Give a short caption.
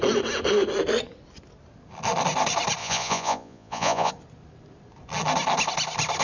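A 30-tooth dozuki, a Japanese pull saw, cutting dovetail pins in an avodire board with quick rasping strokes. The strokes come in several short bouts.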